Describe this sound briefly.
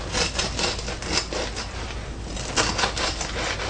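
Bread knife sawing back and forth through a large loaf of white bread, the blade rasping on the crust in uneven strokes.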